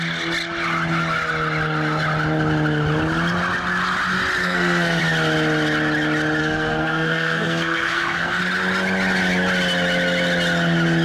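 Ford Sierra 2.0's engine held at high revs while its rear tyres spin and screech continuously through a smoky donut, the revs wavering up and down. Right at the end the revs drop sharply and the screech stops.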